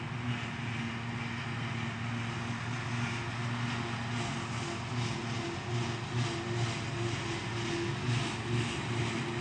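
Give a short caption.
New Holland FX60 self-propelled forage harvester working under load, picking up and chopping grass silage from the windrow, with the tractor drawing the silage trailer alongside. A steady engine hum and machine noise grow slowly louder as the machines come closer.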